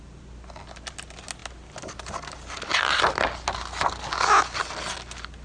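Pages of a hardcover picture book being turned by hand, the paper rustling and crinkling. It starts about a second in and is loudest in the middle, then dies away before the end.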